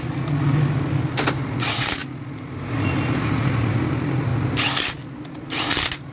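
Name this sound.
vehicle engine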